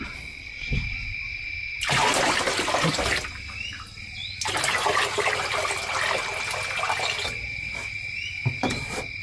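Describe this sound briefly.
Water splashing or pouring in three spells.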